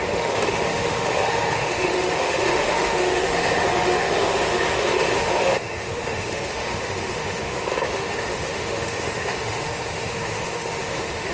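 A 12,000 lb electric winch's motor and gear drive running steadily as it winds its steel cable in with no load on the line. The sound drops in level about halfway through.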